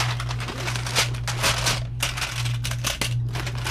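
Clear plastic bag crinkling and rustling irregularly as hands pull plastic IC chip tubes out of it, with a few sharp clicks of the tubes knocking together. A steady low hum runs underneath.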